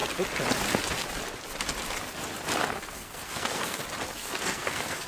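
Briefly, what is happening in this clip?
Cheap pop-up tent being opened out and pitched: continuous rustling and crinkling of the tent fabric, with scattered sharp crackles as it is handled.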